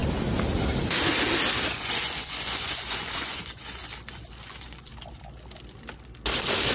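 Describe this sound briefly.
Plastic shopping bag and food packaging crinkling in bursts as groceries are taken out.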